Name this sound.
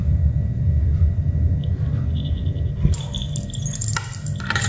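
cabinet handle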